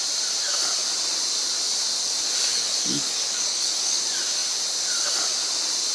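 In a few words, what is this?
insects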